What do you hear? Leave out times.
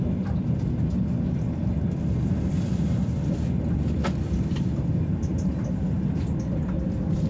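Steady low rumble of a moving train heard from inside the carriage, with a few faint ticks.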